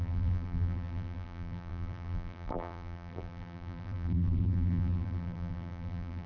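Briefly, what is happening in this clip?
Low, thunder-like rumble that swells a little past the midpoint.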